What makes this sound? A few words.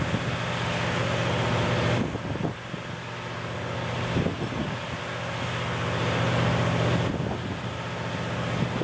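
machinery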